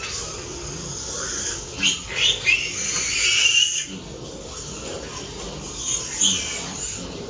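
A large group of piglets squealing and grunting in a crowded pen, with loud high squeals about one and a half to three and a half seconds in and again later.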